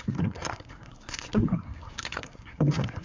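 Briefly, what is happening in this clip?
Rowing strokes in water.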